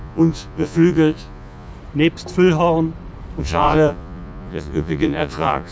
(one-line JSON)
{"title": "Echos unter der Weltkuppel 04 Merkur Hermes", "date": "2009-11-01 14:12:00", "latitude": "53.56", "longitude": "9.99", "altitude": "12", "timezone": "Europe/Berlin"}